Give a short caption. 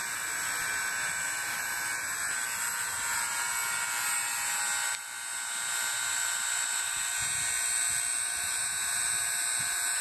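Vacuum pump running steadily with an even, high buzz, pulling a vacuum on an air-conditioning refrigerant system through the manifold gauge hoses to clear it of air and moisture.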